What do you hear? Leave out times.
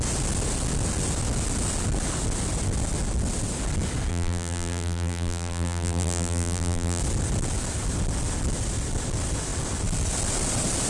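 Wind rushing over the microphone of a motorcycle-mounted action camera while riding, a steady loud rush with a low rumble of road and engine underneath.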